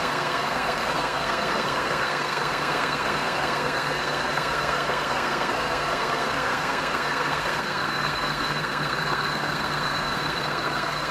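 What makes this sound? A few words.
electric motor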